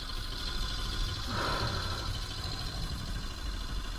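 Bajaj Pulsar RS200's single-cylinder engine running low and steady, heard as a dull rumble through a helmet camera. A short higher-pitched sound comes in about one and a half seconds in.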